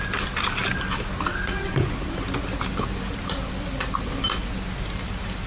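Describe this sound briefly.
Eating sounds of fried fish picked apart and eaten by hand: scattered small clicks and mouth smacks as the flesh is pulled off the bones and chewed, over a steady low hum.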